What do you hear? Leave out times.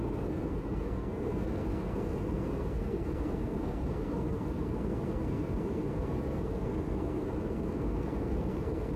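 Steady road and engine noise heard from inside a car cabin cruising on a tar road.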